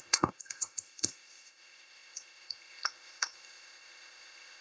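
Clicks from working at a computer while editing text: a quick run of about eight sharp clicks in the first second and a half, then four scattered clicks a little later.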